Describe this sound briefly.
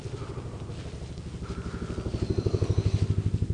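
Helicopter flying overhead.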